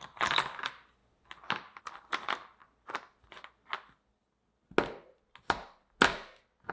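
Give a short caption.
A chef's knife chopping a block of dark couverture chocolate on a cutting board.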